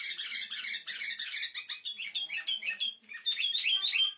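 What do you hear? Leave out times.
Sooty-headed bulbul singing energetically: rapid chattering bursts of notes repeated in phrases.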